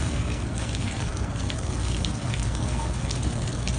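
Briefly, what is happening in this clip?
Water running steadily from a garden hose and splashing while freshly plucked chickens are rinsed.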